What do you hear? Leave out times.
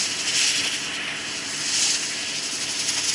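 Iwata Eclipse HPCS airbrush spraying acrylic paint at 22 psi.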